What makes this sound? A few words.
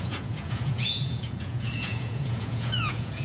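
parakeet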